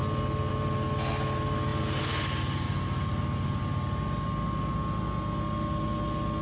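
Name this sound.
drone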